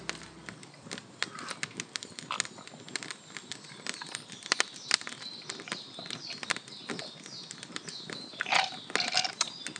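Wood campfire crackling, with frequent sharp pops.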